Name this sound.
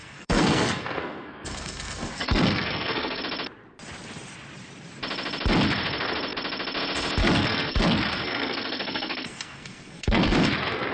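gunfire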